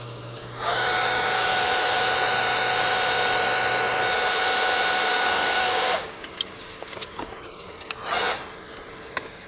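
TIG welding arc burning steadily for about five seconds, a hiss with a steady high whine over it, as a hub is fusion-welded onto a jack shaft. A few light clicks come before the arc strikes, and a short rustle follows near the end.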